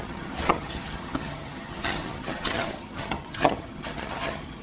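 Kitchen work in a cafeteria: about eight irregularly spaced knocks and clacks over a low background.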